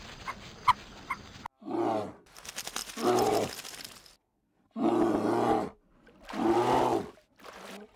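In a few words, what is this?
animal roar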